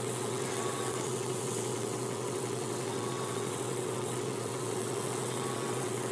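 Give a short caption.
Small airbrush compressor running with a steady hum, while a gravity-feed airbrush sprays white paint at about 25 psi with a hiss.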